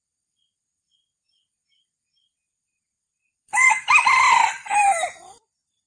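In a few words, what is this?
junglefowl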